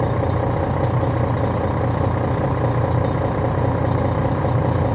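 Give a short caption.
Detroit Diesel Series 60 inline-six diesel of a 2002 MCI D4000 coach, heard from on board, running steadily.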